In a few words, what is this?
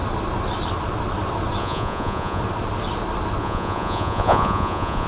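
insects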